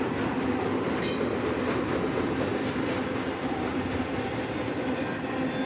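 Norfolk Southern double-stack intermodal train's well cars rolling across a steel trestle: a loud, steady rumble of wheels on rail, with a few sharp clicks of wheels over rail joints.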